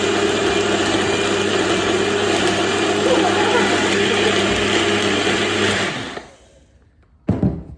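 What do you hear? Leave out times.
Personal bullet-style blender running steadily, blending frozen banana, dates and coconut milk into a smoothie.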